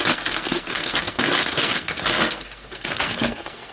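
Plastic and paper wrapping on a flower bouquet crinkling as it is handled and cut open. The crackling is dense for the first two and a half seconds or so, then becomes sparser and quieter.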